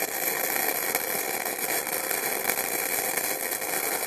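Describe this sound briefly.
Flux-core arc welding: the steady crackle of the arc from an Easy-Flux 125 flux-core welder running .030 wire as one continuous bead fuses a stainless steel V-band flange to mild steel exhaust pipe.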